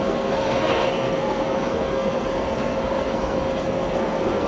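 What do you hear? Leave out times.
Steady road and engine noise of a Jeep driving, heard from inside the cabin, with a constant hum.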